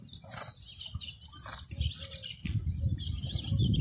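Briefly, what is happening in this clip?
Small birds chirping and twittering.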